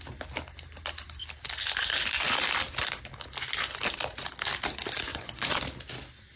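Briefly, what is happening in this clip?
Magic: The Gathering set booster pack being torn open and its foil wrapper crinkled.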